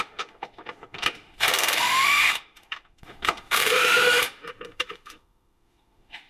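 Ratchet wrench clicking as the transmission filter bolts are undone, then two bursts of about a second each from a power tool, each with a rising whine, followed by a few scattered clicks.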